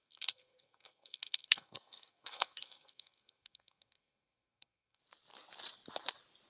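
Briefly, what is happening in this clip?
Small fire of dry twig kindling crackling and snapping as it catches, in irregular sharp pops and short crackly runs.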